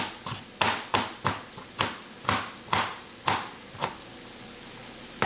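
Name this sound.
knife chopping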